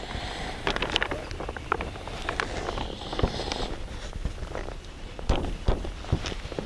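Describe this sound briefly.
Hands working a tarp corner and stake at the ground: scattered clicks, knocks and crinkles of the tarp, cord and stake.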